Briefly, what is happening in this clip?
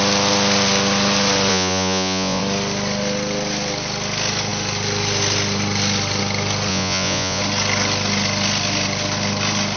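A push mower's small gasoline engine running steadily.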